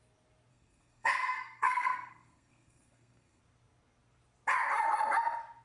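A poodle barking: two quick barks a little after a second in, then a longer, drawn-out bark near the end.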